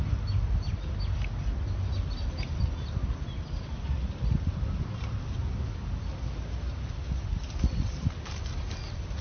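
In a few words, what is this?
footsteps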